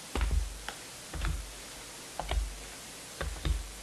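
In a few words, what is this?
trading cards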